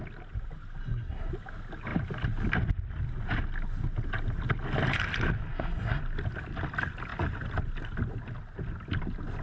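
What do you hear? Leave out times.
River water rushing and splashing against a kayak's bow as it runs through a shallow riffle, heard from the bow deck, with irregular slaps and splashes throughout.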